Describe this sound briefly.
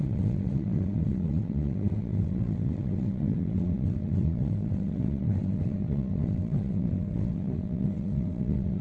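Melbourne Metro suburban electric train running, heard from inside the carriage: a steady low rumble with a constant hum over it.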